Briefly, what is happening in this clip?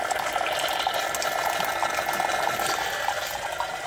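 Keurig single-serve coffee maker brewing, its stream of coffee pouring steadily into a ceramic mug.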